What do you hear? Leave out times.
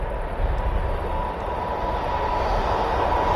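An ICE high-speed electric train passing at speed along the mainline.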